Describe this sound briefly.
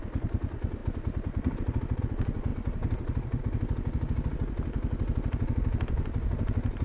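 Dirt bike engine running while riding over rough rocky ground.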